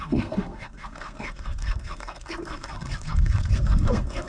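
Spinning reel being cranked fast to work a jig, giving a quick run of ticks.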